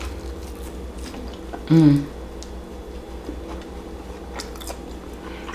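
Biting into and chewing beer-battered deep-fried seafood, with faint crunching and wet mouth sounds. A brief closed-mouth hum of the voice comes a little over one and a half seconds in.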